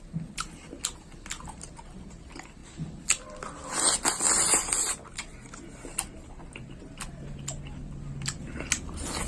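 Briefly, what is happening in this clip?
Close-up wet chewing and mouth clicks of a person eating ripe long mulberries.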